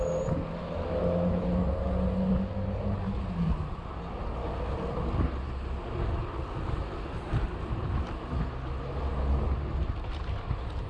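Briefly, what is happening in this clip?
Wind rushing over an action camera's microphone and tyre rumble as a downhill mountain bike rolls along an asphalt street.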